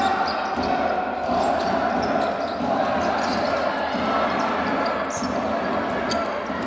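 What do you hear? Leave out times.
Basketball bouncing on a hardwood court as players dribble during live game play, with short sharp impacts and voices ringing through a large indoor arena.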